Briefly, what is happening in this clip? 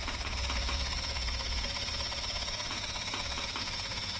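3Shape TRIOS intraoral scanner in use.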